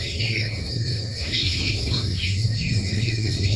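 Red-whiskered bulbuls calling in short, repeated chirpy phrases over a steady, high-pitched insect drone.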